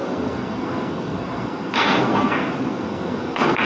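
A three-cushion carom billiards shot: a sharp hit with a short ringing tail about two seconds in, as the cue strikes the cue ball, then two quick ball clicks near the end as the balls meet.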